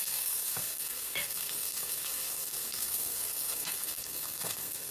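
Oil sizzling steadily in a hot frying pan while an omelette is lifted out with a spatula, with a few short clicks of the spatula against the pan.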